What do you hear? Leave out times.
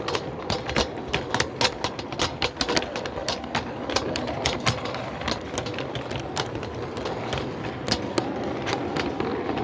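Model train running on the layout's track.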